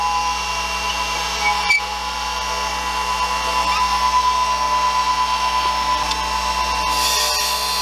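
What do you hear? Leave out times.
Variable-speed wood lathe running with a steady whine while the cedar spindle spins.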